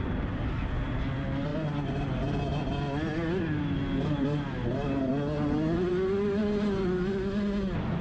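A 125cc two-stroke motocross bike's engine under hard throttle, heard from on board, its pitch climbing and falling again and again as the rider works the throttle through the gears, with a sharp dip about eight seconds in. Wind rushes over the microphone.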